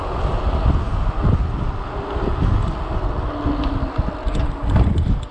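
Wind buffeting the microphone of a mountain bike rider's camera while riding along a paved road, a loud uneven rumble that rises and falls in gusts, with a few light clicks.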